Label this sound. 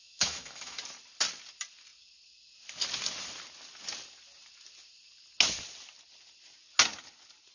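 wood chopping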